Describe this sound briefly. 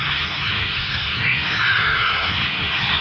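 Birds calling: many short chirps over a steady high chorus.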